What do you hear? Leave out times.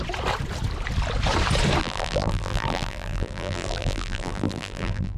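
Wind and water noise aboard a small open boat, with irregular knocks and splashes.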